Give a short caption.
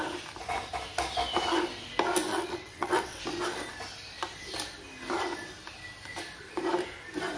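Kitchen knife scraping and tapping on a plastic cutting board as chopped palm sugar is swept into a saucepan: a run of irregular short scrapes and knocks.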